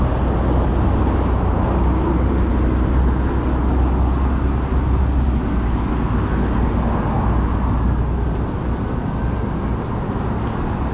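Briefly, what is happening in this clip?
City street traffic: a steady wash of passing cars.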